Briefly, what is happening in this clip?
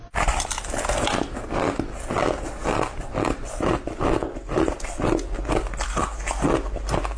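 Ice crunching close to the microphone as it is bitten, chewed and broken apart: a rapid, irregular run of sharp crunches.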